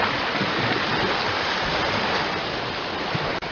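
Sea surf washing against the rocks, a steady rushing wash with a couple of faint knocks.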